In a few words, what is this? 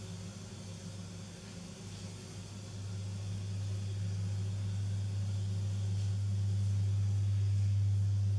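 aquarium pump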